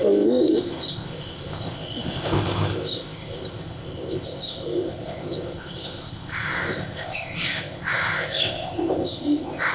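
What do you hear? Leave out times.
A flock of domestic pigeons cooing, with bursts of wing flapping as birds flutter in around the feeding hand.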